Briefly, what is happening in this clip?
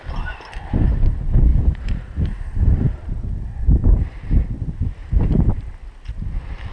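Wind buffeting the microphone in uneven gusts, with a few sharp clicks of climbing hardware as rope is handled at the anchor chains.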